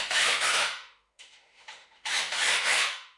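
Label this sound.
impact driver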